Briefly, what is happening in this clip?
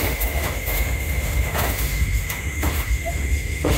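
Night insects trilling steadily, a thin continuous high note, with faint scattered clicks and rustles.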